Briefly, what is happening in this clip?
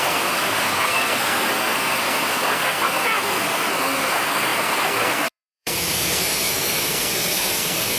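Heavy rain pouring down in a steady hiss.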